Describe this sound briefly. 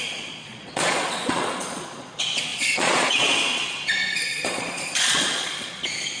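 Badminton rally.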